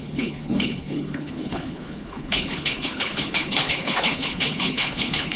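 Crayon scribbling on paper: quick back-and-forth colouring strokes, about six a second, starting about two and a half seconds in. Before that, a few light clicks and rustles of crayons being handled in their box.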